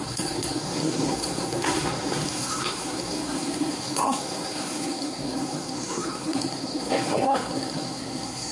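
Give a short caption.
Insects: a steady high cricket trill over a low steady hum.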